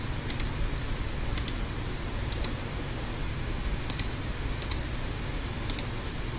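Computer mouse button clicks, about six of them, each a quick press-and-release pair, coming roughly once a second at an uneven pace as wires are placed. A steady low hum runs underneath.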